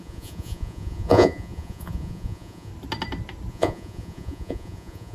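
A quiet room with a few light clicks as a plastic TDS meter is handled and dipped into a glass of tap water. The sharpest tap comes about a second in, with a few fainter clicks a couple of seconds later.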